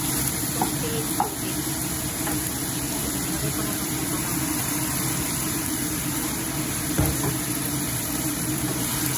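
Chicken pieces sizzling in a stainless steel frying pan while being stirred with a wooden spatula. Two sharp knocks stand out, about one and a half seconds in and again about seven seconds in.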